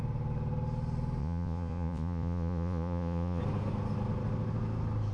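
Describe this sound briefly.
Air-cooled 1700 cc flat-four engine of a turbocharged 1979 VW Beetle, heard from inside the cabin, running steadily under way with a low drone.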